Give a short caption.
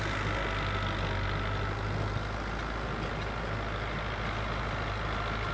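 Farm tractor's diesel engine running steadily while it pulls a rotary tiller through dry soil: a constant low drone with no change in speed.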